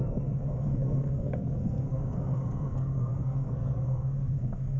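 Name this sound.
wind noise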